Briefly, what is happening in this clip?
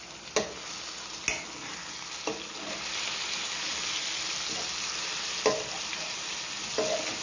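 Potato and cucumber cubes sizzling in oil in a metal pan, stirred with a steel spoon that clicks and scrapes against the pan now and then.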